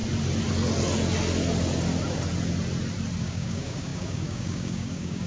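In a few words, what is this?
engine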